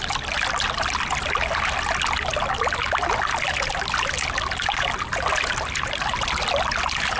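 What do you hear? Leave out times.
Shallow stream water spilling over rock ledges in a small cascade, heard close up as a steady trickling and splashing.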